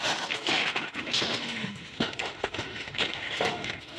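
Crushed-stone railway ballast clattering and clinking as it is shovelled between the sleepers and tipped from metal pans, a dense run of irregular sharp knocks.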